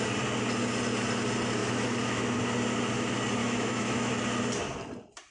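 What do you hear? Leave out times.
Countertop blender running on a thin liquid mix, with a few handling clicks just before.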